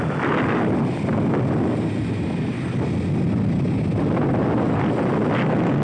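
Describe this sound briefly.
Wind buffeting the microphone of a camera on a moving vehicle, a loud, gusty rumble that swells and eases, with road noise of the drive underneath.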